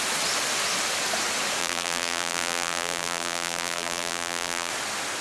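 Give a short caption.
Shallow mountain stream rushing and babbling over a wide rocky bed: a steady, even sound of running water.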